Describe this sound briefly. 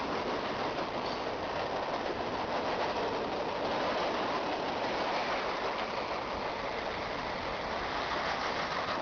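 Freight train cars rolling past: a steady, loud rumble and rattle of steel wheels on the rails, with a faint clickety-clack.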